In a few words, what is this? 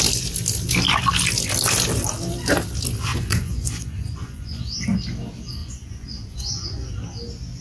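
water splashing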